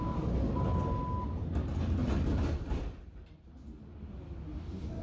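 Athens Metro Line 1 train's door-closing warning: a steady high beep sounds twice, then the sliding doors bang shut with one loud knock about two and a half seconds in. After a brief lull a low rumble builds as the train gets ready to pull out.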